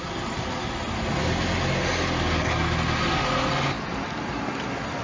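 A low engine hum over outdoor background noise. It swells about a second in and cuts off abruptly about four seconds in.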